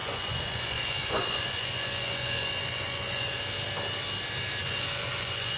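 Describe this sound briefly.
WLToys V931 AS350 RC helicopter's electric motors and three-blade rotor whining steadily in flight.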